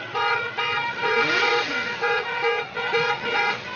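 A vehicle horn honking over and over at one steady pitch, in short blasts about two or three a second, loud and close, as cars sound their horns along a street procession.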